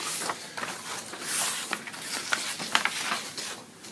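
Sheets of printer paper rustling as a stack of pages is shuffled and leafed through, with several short sharp crackles.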